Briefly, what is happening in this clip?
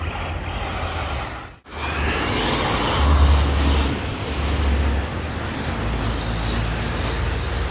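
1/8-scale RC buggies, a Kyosho MP9 nitro and a Hobao electric, running laps on a dirt track. The engine buzz comes and goes as the cars pass, over a steady low rumble.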